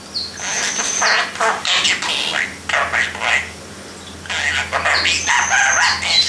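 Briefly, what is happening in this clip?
Budgerigar chattering and warbling: quick runs of squawks, clicks and clear high whistles in several bursts, with short pauses between them.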